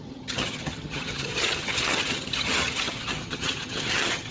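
Plastic courier mailer bag crinkling and rustling as it is handled, starting about half a second in.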